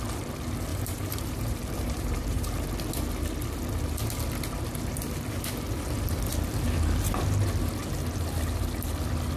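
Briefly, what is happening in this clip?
A pot of matembele (sweet potato leaves) bubbling and simmering on a gas stove, with a wooden spoon stirring and knocking against the pot now and then.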